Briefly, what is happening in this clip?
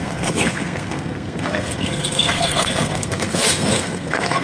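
Scattered knocks and rattles as chicken-wire mesh is handled and struck with a stone.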